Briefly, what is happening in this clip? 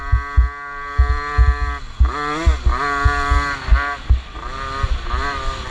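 50cc motocross bike engine revving high and dropping back again and again as it is ridden hard, its pitch climbing and falling with the throttle. Heard close up, with wind buffeting the microphone.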